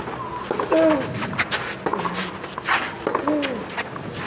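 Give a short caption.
Tennis rally on a clay court.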